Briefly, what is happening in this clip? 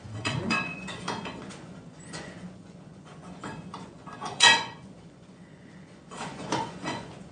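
Small metal objects being handled by hand on a hard surface: a string of irregular clinks and knocks.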